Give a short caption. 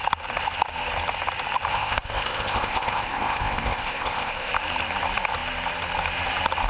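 Motocross bike engine running hard under load, its pitch climbing and falling again and again as the rider opens and shuts the throttle and changes gear.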